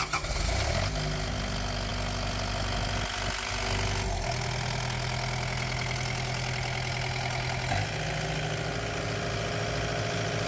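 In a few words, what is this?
excavator engine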